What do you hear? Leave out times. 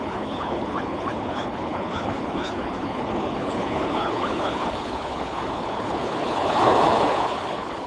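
Surf washing steadily onto a sandy beach.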